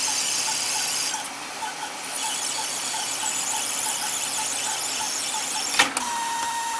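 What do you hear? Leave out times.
Sony TC-650 reel-to-reel tape deck winding its tape at high speed: a steady whirr with a faint whine from the transport motor and the moving tape.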